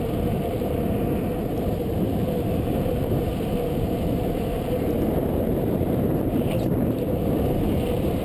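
Steady, loud wind rumble on an action camera's microphone from a bicycle moving down the street, deep and muffled with little high sound, plus a faint click about six and a half seconds in.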